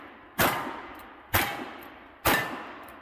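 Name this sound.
revolver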